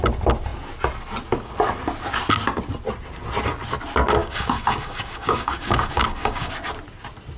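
A bone folder rubbing and scraping over freshly glued paper inside a cardstock box, burnishing it down into the edges and corners in short, irregular strokes with small knocks.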